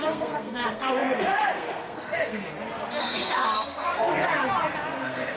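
Several voices talking and calling out at once, in a steady chatter of spectators. A short, high, steady tone sounds a little over halfway through.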